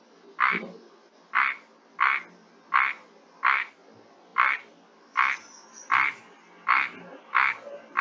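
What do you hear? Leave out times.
Recorded advertisement calls of the red narrow-mouthed frog (Microhyla rubra), played back.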